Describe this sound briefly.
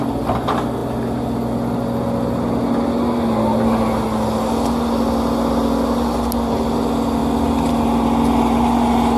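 Sumitomo hydraulic excavator's diesel engine running under load as it digs and loads clay into a dump truck, its note shifting in pitch a few times as the hydraulics work.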